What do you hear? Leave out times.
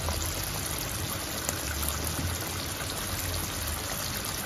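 Mutton curry simmering in a pan with a steady soft hiss.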